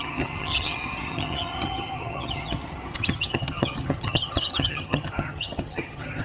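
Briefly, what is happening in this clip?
A brood of baby chicks peeping: many short, high cheeps overlapping throughout.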